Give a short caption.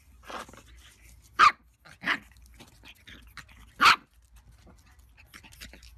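Ten-week-old pug puppy barking in short barks.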